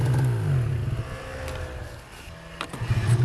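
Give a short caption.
Turbocharged Polaris Pro RMK 800 two-stroke snowmobile engine running.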